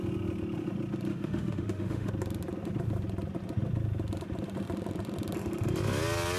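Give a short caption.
Dirt bike engines running at low speed over a rough trail, with the knocks and clatter of the bikes over ruts and brush.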